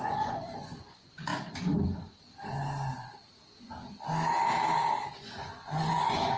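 An elderly man lying in bed breathing noisily: a run of rough, low, voiced breaths, about one every second or two.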